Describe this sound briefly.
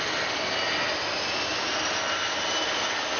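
Airbus A320 jet engines at takeoff thrust through the takeoff roll and lift-off.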